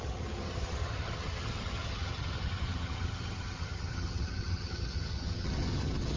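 Heavy diesel engine of a motor grader running steadily under load. A louder, lower rumble comes in suddenly about five and a half seconds in.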